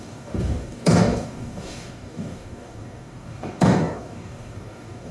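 Two darts striking a Winmau Blade bristle dartboard, each a sharp thud, about a second in and again nearly three seconds later.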